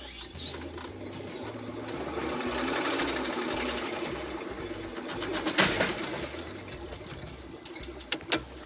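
Electric boat winch, driven by a Toyota starter motor, whirring steadily as it winds its cable, the motor note building over the first few seconds. A sharp clack about six seconds in and two quick clicks near the end.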